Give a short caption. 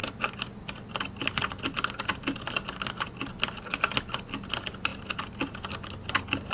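Continuous touch-typing at about 55 words a minute on a 1996 Compaq G80-11802LPAEU keyboard with well broken-in Cherry MX Brown switches and thin PBT keycaps: a rapid, unbroken stream of keystroke clacks.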